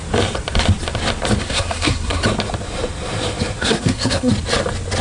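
Screwdriver turning a screw into a chair's metal bracket: a string of small, irregular clicks and scrapes of the tool on the screw and metal.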